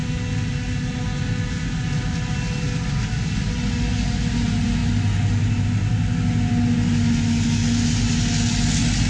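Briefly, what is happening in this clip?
The diesel engines of a self-propelled forage harvester and a tractor run steadily while chopping corn silage.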